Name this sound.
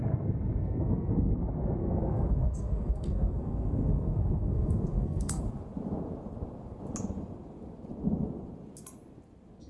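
rumble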